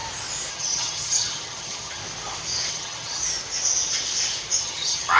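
Bird calls: scattered faint high chirps, then a louder harsh call about five seconds in.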